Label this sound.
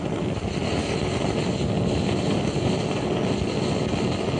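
blowtorch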